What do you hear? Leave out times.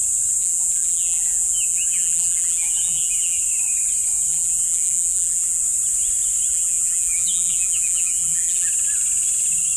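Dense chorus of crickets making a steady, high, unbroken trill, with birds calling over it now and then in short chirps and falling whistles.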